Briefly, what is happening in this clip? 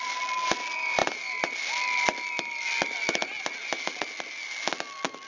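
Fireworks display.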